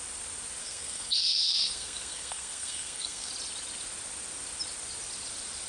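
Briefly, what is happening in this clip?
Outdoor bird calls.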